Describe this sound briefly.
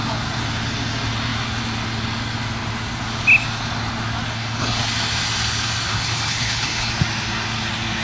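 Open-air sound of an amateur soccer match: distant players' voices and a few sharp knocks of the ball being kicked, over a steady low hum.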